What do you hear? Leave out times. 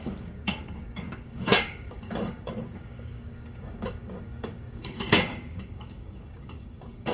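Steel rotisserie spit on a kettle grill's rotisserie ring, clinking and knocking against its mounts and forks as it is handled and turned by hand to find its heavy side. The clicks come irregularly.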